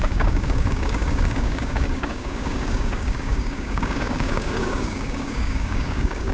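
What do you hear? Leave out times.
Mountain bike riding fast down a dirt and gravel trail, heard from a camera on the rider: a steady rumble of wind on the microphone and tyres on the dirt, with knocks and rattles from the bike over bumps.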